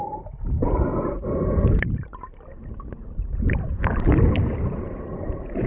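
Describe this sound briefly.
Water noise at the surface.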